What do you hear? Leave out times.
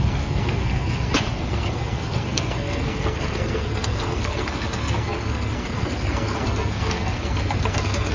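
Outdoor ambience: a steady low hum under faint scattered ticks, with birds calling.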